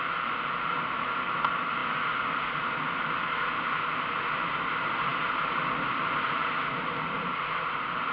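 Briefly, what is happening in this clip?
Kawasaki KMX 125's single-cylinder two-stroke engine running steadily at cruising speed, largely buried under loud wind rush on the action camera's microphone.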